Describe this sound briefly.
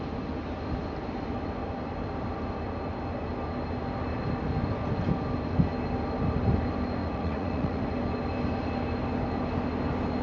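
Diesel locomotive hauling a passenger train approaching slowly: a steady engine drone with a few thin whining tones, growing slightly louder as it nears, with a few faint knocks.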